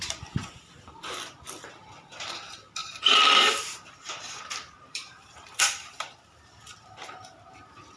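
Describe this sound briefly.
Thin cage bars clicking and rattling as they are pushed through the drilled holes of a wooden bird-cage frame, with scattered light taps.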